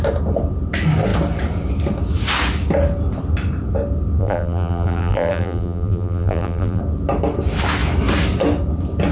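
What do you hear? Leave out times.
Scattered metal clinks and knocks as an electric scooter's rear wheel and axle are handled and worked back into the swingarm, over a faint steady hum.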